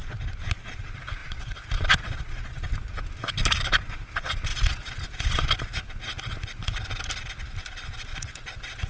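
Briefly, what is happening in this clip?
Mountain bike riding fast down a dirt and gravel trail.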